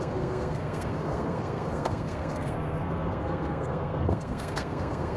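Steady workshop hum with a few light clicks and taps, the sharpest about four seconds in, as burlap is handled and smoothed over a powder-coated steel wire seat-spring frame.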